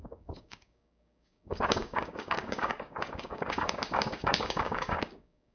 Waving around and throwing a book at different speeds. The book is a 350 page paperback called "In The Land of Invented Languages" by Arika Okrent, in case you were wondering. Recorded on my Tonor TC30 USB condenser microphone.
air, book, book-throwing, flip, flipping-pages, page, paper, paperback, sheets, throw, throwing-paper, turn, turning, waving-paper